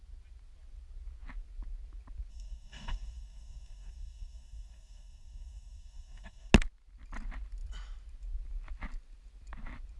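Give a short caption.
Wind rumbling on a helmet-camera microphone, with a rock climber's short breaths and scattered scuffs of hands and shoes on sandstone.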